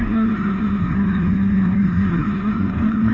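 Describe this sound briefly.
Motorcycle engine heard from an onboard camera, its pitch rising and falling with the throttle through the bends.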